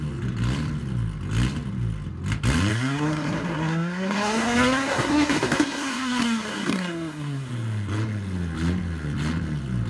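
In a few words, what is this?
car engine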